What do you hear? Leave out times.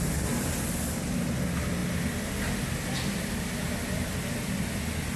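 Steady loud rumbling noise with a hiss, like a running engine or vehicle.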